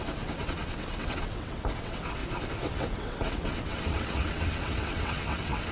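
Pencil shading on paper: a faint, steady scratchy rubbing as dark layers are built up, with two brief pauses, one about one and a half seconds in and one about three seconds in.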